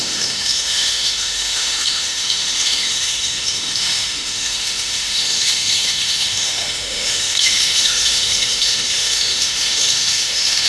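Cactus rainstick tilted slowly, its pebbles and seeds trickling down over the dried cactus spines hammered inside: a steady rushing patter, a water-like sound.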